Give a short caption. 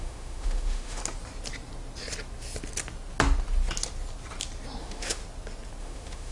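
Trading cards handled and set down on a table: scattered light ticks and rustles.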